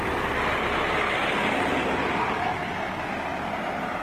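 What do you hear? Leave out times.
A Hyundai Porter II small diesel truck drives up a narrow lane, its engine and tyres growing steadily louder as it comes close.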